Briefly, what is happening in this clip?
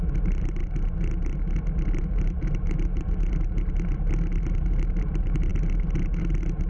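Steady wind rumble on a handlebar-mounted GoPro's microphone from a road bike riding at speed, loud and unbroken.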